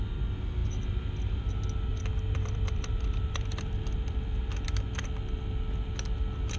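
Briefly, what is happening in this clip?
Steady low rumble of surrounding machinery, with scattered light clicks and small metal rattles as a valve actuator and its fittings are handled.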